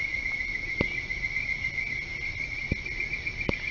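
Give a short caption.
A steady, high-pitched insect chorus trilling without a break.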